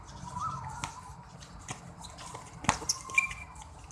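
Basketball players' shoes tapping and scuffing on a hard court, with scattered sharp taps and a louder thump about three seconds in.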